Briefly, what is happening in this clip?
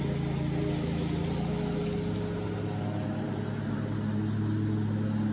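Riding lawn mower engine running steadily close by, a loud low drone with only slight shifts in pitch as the mower drives past.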